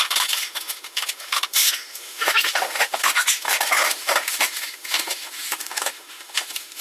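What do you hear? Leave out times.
Cordless drill/driver driving drywall screws through an LED strip fixture into an OSB ceiling in short bursts, mixed with clicks and knocks of the fixture and screws being handled.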